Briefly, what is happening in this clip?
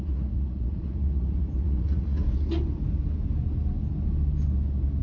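Steady low rumble of a road vehicle driving along a village road, with a faint whine that slowly falls in pitch and a few sharp knocks.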